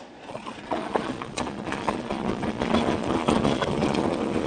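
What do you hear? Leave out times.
Mountain bike riding down a dirt trail: knobbly tyres rolling and the bike rattling.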